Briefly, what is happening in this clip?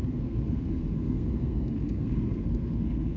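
Jet airliner cabin noise heard from inside: a loud, steady low rumble of engines and rolling wheels as the plane moves along the ground, with a faint steady whine.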